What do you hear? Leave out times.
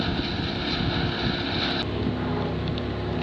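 A motor engine running steadily, with wind noise on the microphone.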